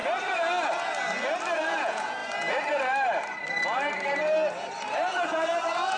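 Speech: a man talking loudly and continuously in a high, excited voice, the running commentary of a kabaddi match.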